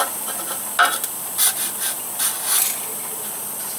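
Metal feeler gauge blade scraping as it is drawn between an aluminium straightedge rule and a cylinder block's deck surface, with one sharp click about a second in and a few short scrapes after it.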